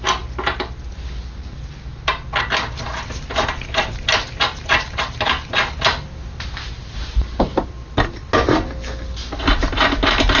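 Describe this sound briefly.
Steel hardware being fitted to a steel tank by hand: clinks and knocks of bolts, nuts and pipe fittings.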